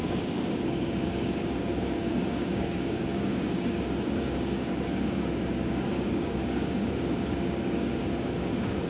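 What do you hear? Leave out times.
JCB backhoe loader's diesel engine running steadily as the backhoe arm digs into rocky hillside soil.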